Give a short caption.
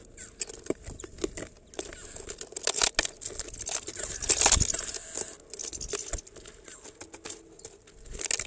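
Sparrows pecking and rummaging in sunflower seeds in a plastic-bottle feeder: irregular clusters of sharp clicks and rustling of seeds and husks against the plastic, with wing flutters as birds come and go.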